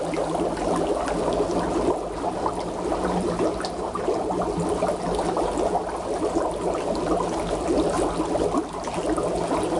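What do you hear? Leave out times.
Dry ice bubbling in a utility sink full of water: a steady, dense bubbling as the carbon dioxide gas comes off the submerged pellets.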